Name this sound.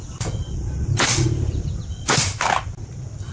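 nail gun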